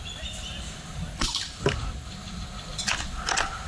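Airsoft guns firing on the field: five sharp cracks, a pair about one and a half seconds in, the first and loudest of all, then three close together about three seconds in.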